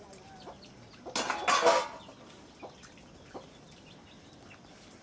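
Metal pots and bowls being hand-washed in water, with scattered light clinks and knocks. About one and a half seconds in comes one loud, harsh sound lasting under a second.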